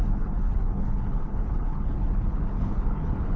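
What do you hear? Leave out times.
Vehicle driving on the road: a steady low rumble of engine and tyres.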